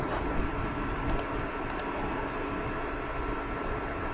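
A few faint, scattered clicks of a computer mouse over steady low room hiss.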